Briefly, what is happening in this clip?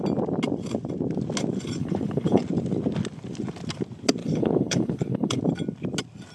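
A hand-held metal digging bar striking and prying into stony ground.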